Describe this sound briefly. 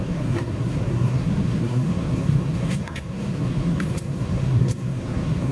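Steady low machine hum, with scattered sharp knocks of a kitchen knife striking a wooden cutting board as young jackfruit is sliced.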